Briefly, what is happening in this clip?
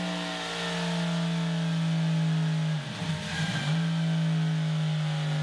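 Yamaha MT-10's crossplane inline-four running on a dyno through a Scorpion RP1-GP slip-on silencer. The exhaust note holds steady.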